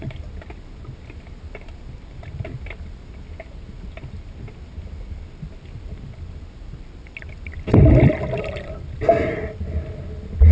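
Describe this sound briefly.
Muffled water sounds picked up by a camera in an underwater housing: low sloshing and gurgling.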